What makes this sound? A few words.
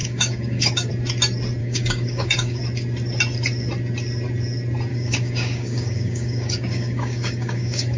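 cutlery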